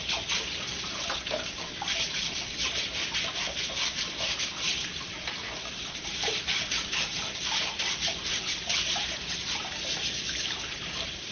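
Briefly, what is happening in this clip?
Kitchen tap running into a sink while a juicer's cutting part is scrubbed with a small brush under the stream, quick bristle strokes over the water.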